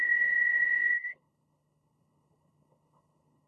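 A person whistles one loud, steady note lasting just over a second, with a slight upward flick at the end.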